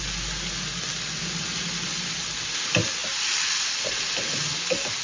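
Mung bean sprouts and carrot strips sizzling steadily in a hot wok. From about two and a half seconds in, a wooden spatula stirs them, with a few knocks against the pan.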